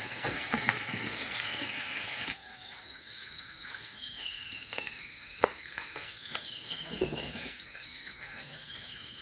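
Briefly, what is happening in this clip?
Outdoor insect chorus.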